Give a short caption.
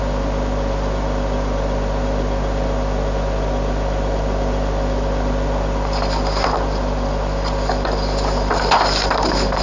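Steady electrical hum and hiss from a computer webcam or desk microphone.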